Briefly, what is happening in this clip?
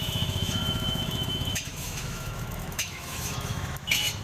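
Metal spatula scraping and clanking against a large steel wok as fried rice is stirred and tossed, in irregular runs of quick strokes, over a steady low rumble.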